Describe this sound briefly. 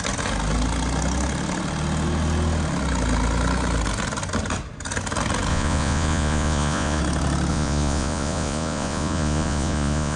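Centurion ARV's Rolls-Royce Meteor V12 petrol engine running rough, its revs rising and falling several times. It sounds awful and runs like a V6: only one carburettor is feeding the whole engine, so it is down to about half its power.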